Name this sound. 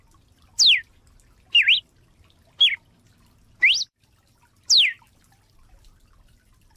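cardinal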